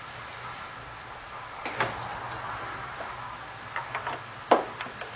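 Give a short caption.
Scattered light clicks and taps of parts being handled and fitted on a metal lathe, as an aluminium wheel blank on its pin and a plastic-faced pressure pad are set in place, over a faint steady hum.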